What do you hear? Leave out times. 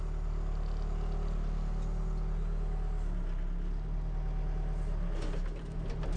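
Backhoe engine running steadily at idle, heard from its cab.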